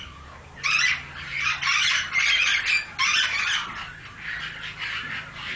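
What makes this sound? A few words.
myna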